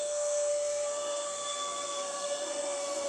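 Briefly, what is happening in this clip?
Engines and propellers of a twin-engine radio-controlled Cessna 310 model droning steadily in flight as a high, whining tone.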